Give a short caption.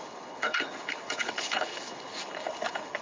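Wrench clicking and clinking on the clutch pressure-plate bolts as they are loosened a little at a time, in two bursts of sharp metallic clicks.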